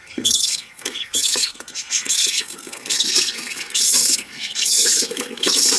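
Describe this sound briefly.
Budgerigar nestlings begging.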